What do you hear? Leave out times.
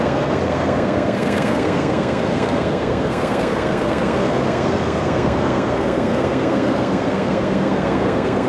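Inlet waves and surf washing.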